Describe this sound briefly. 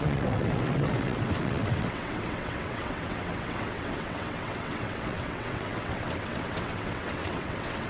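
Steady rain with two rolls of thunder.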